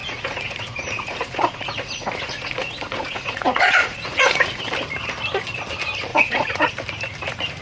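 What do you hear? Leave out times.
A flock of chickens clucking while they peck at feed, over a steady high chatter.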